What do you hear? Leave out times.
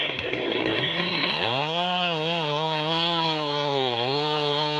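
Husqvarna 3120 XP, a big two-stroke chainsaw, running at full throttle as it cuts through rain tree (trembesi) logs.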